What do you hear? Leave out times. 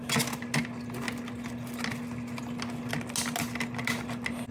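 Irregular small clicks and taps of plastic parts and wires being handled, and of a screwdriver driving screws into a singing fish's plastic motor mount. The clicks come in bunches, over a steady low hum.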